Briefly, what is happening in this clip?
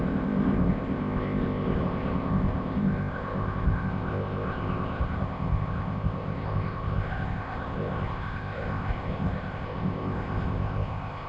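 Open-top double-decker bus engine running steadily as the bus drives along, heard from the open upper deck with a constant hum over a rushing, buffeting rumble of wind and road noise.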